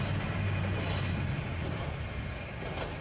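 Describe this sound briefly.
Single-car KiHa 200-series diesel railcar on the Kominato Railway drawing away, its engine drone fading steadily.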